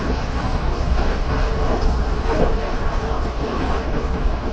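Odakyu 4000-series electric train heard from inside the carriage while running: a steady low rumble with a faint steady hum that fades near the end.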